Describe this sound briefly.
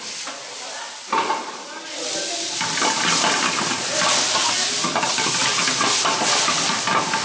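Onions, peppers and tomatoes sizzling and frying in a pan over a high flame.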